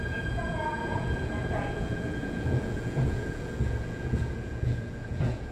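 Electric train running along the station tracks: a steady low rumble with irregular wheel thumps over the rail joints, mostly in the middle seconds, under a steady high-pitched whine.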